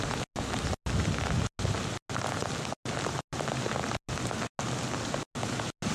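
Rain falling as a steady patter and hiss with scattered small drop clicks. The sound cuts out completely for an instant roughly every half second.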